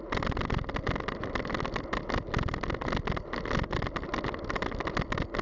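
Wind rushing and buffeting on the microphone of a camera mounted on a moving bicycle, with road noise, in a constant, gusty rush.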